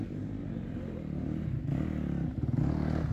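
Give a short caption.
Enduro dirt bike engines revving hard and dropping back again and again, the pitch rising and falling as the bikes climb and pass close by.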